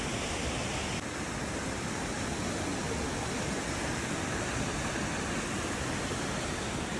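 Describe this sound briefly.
Steady, dense rush of Iguazu Falls' water plunging over the cliffs into the gorge below.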